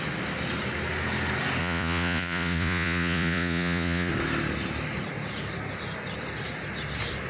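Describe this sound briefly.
Street traffic.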